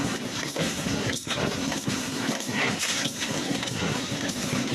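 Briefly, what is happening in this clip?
Blackstone oil engine running.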